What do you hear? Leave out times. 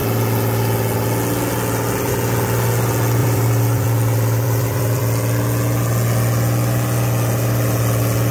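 Antique farm tractor engine running loud and steady at an even pitch.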